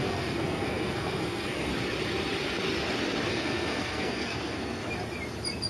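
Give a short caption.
Passenger train running slowly past the platform, a steady rumble of wheels on rail that slowly fades.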